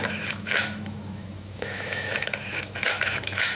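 Trigger and feed mechanism of a hot-melt glue gun clicking as it is squeezed repeatedly, pushing a polyamide filler stick through to purge the leftover melt into a silicone mould. There are a few separate sharp clicks, then several in quick succession near the end.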